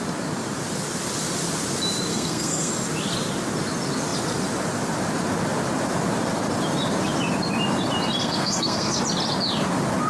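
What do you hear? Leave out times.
Outdoor ambience of small birds chirping.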